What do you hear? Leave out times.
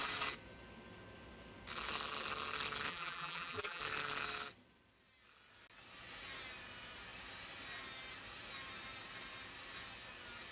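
Handheld engraving drill's burr grinding into an optical crystal glass block under a water drip.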